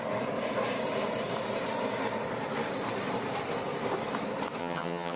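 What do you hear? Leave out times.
Heavy diesel engine of a Terex all-terrain crane running as the crane drives onto a lowboy trailer's ramps, with metal creaking and squealing from the loaded trailer and a few knocks.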